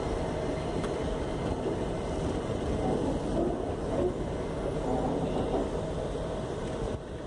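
Indian Railways passenger coaches rolling past on an arriving express train: a steady rumble of wheels on the rails, with a few louder clanks about three and a half and four and a half seconds in.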